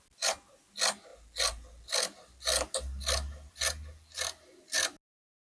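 Fabric scissors snipping through woven cloth in an even run of about ten cuts, roughly two a second, stopping abruptly about four and a half seconds in.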